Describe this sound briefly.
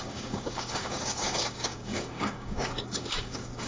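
Soft handling of green construction paper with a few sharp snips, cutting out a paper window.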